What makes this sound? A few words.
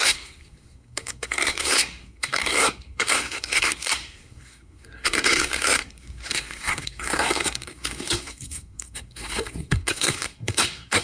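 foam scraping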